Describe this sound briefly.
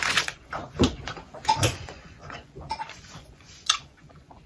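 A person chewing a sour gummy candy.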